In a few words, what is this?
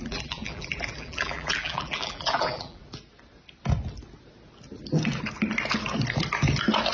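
dog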